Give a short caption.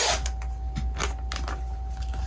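A trading card being sealed into a plastic protector.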